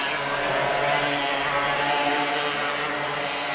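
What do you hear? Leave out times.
Several small two-stroke racing kart engines buzzing and revving past, their pitch rising and falling as they go through corners.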